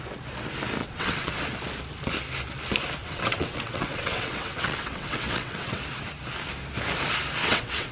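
Rustling and swishing of a stiff OCP camouflage uniform top being pulled on over a fleece pullover, the fabric brushing as the arms go into the sleeves. The rustling comes as a run of short scratchy strokes and grows louder about seven seconds in.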